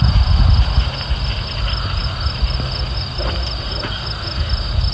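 Steady high-pitched insect chorus from the surrounding grass, with a low rumble that is loudest about a quarter of a second to a second in.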